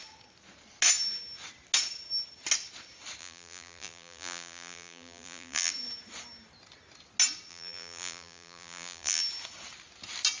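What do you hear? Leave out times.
Steel swords clashing in a sparring bout: about ten blade-on-blade strikes at an uneven pace, several of them ringing on with a high metallic tone after the hit.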